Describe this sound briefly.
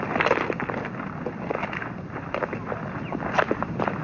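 Soldiers' boots and kit shuffling and rustling as they stand in ranks.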